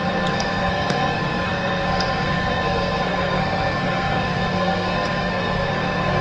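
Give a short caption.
Steady electrical hum with several steady tones held throughout, and a dozen or so faint, sharp computer-mouse clicks scattered through it as the control software's backplot view is changed.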